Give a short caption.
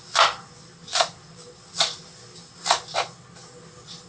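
Kitchen knife slicing shallots on a plastic cutting board.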